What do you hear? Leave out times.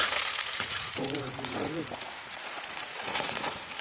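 Wood campfire crackling and popping, with sausages sizzling on the grill over the coals. Indistinct voices come and go several times.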